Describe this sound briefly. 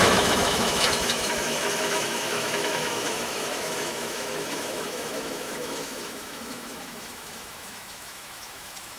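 Portable sawmill's engine and blade running loud.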